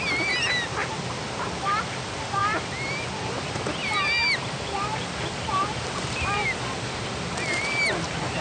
Morasko, close to Campus UAM, Moraskie ponds - swan with cygnets
a pond swarmed with different birds. swan with a few cygnets, ducks and their young, pigeons basking and fighting with each other on a cobbled bank. other bird spices i wasn't able to recognize, acting hostile towards other birds and chasing it away. a few Sunday strollers taking pictures and relaxing at the pond.
Poznan, Poland, 22 June 2014